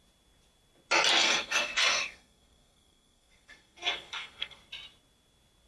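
Metal bonsai tools and wire clinking and rattling as they are handled on the work table: a loud bout of clatter lasting about a second, starting just over half a second in, then a softer bout about three and a half seconds in.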